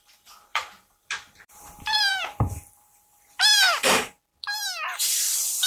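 Young kitten meowing insistently, four loud meows each falling in pitch, demanding food in the belief that it is feeding time. A sharp click comes between the second and third meows.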